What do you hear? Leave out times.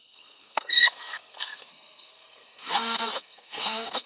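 Cordless drill boring holes through cabinet doors and drawer fronts for handle screws.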